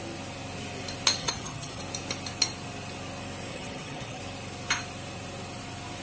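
Metal spoon clinking against a ceramic plate while egg and sugar are stirred on it: a quick run of about eight clinks a second or so in, then one more about four and a half seconds in, over a steady background hum.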